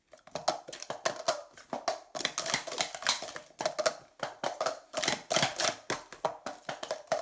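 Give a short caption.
Speed Stacks plastic sport-stacking cups clattering rapidly on a stacking mat as two stackers run a doubles cycle, a dense stream of quick clacks as the cups are stacked up and collapsed down.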